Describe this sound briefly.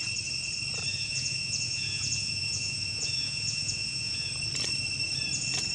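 Steady high-pitched insect drone made of two even tones.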